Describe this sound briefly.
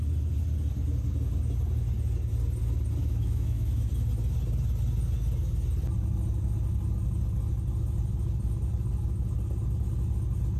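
Swapped supercharged GM LT V8 in an OBS Chevrolet pickup starting: a short, quieter start.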